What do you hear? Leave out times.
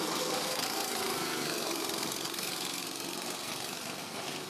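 Small go-kart engines running as karts lap the track.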